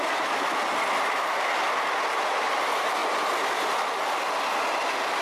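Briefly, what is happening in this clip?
A 24-coach express passenger train passing through a station at speed: the loud, steady running noise of the coaches' wheels on the track.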